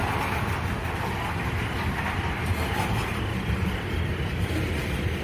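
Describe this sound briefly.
Freight train cars, tank cars giving way to gondolas, rolling past on the rails: a steady rumble of steel wheels on track.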